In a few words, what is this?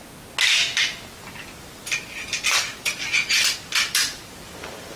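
rifle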